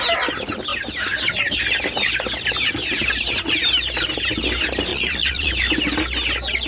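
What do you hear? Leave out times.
Many young ayam kampung (Indonesian native) chickens peeping and chirping together: a dense, unbroken chorus of short, high, overlapping calls.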